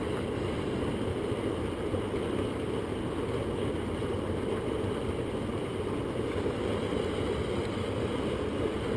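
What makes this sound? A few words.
stream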